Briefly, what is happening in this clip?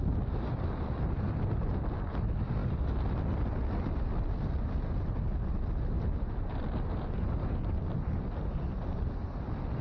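Wind buffeting the microphone, heavy and low.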